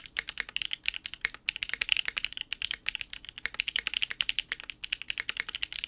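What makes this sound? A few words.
mechanical keyboard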